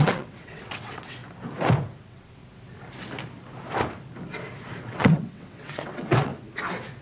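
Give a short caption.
Sharp snaps and thuds from a karate kata being performed.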